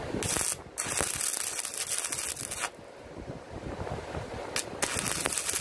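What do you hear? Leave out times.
Stick-welding arc crackling and sizzling as two tack welds are struck on a steel frame with a small 80-amp Harbor Freight stick welder, set at about 69 amps.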